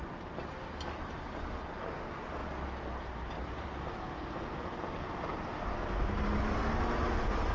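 Outdoor street noise with a low vehicle rumble that swells louder about five and a half seconds in, carrying a steady low engine hum near the end.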